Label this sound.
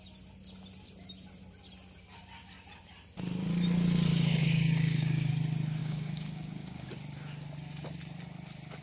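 engine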